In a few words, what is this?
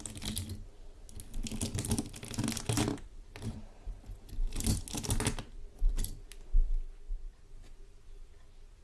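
slime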